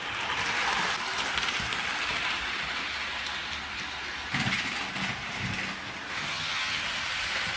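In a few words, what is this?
model train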